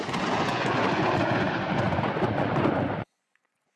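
Loud, continuous rolling rumble of thunder that cuts off suddenly a little over three seconds in.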